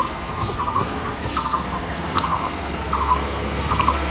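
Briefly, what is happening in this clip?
A small animal calling over and over.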